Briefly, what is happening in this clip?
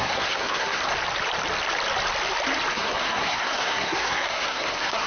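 Steady rushing of flowing water.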